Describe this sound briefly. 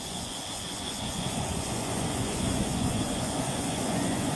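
Ocean surf breaking on the shore and washing in around boulders.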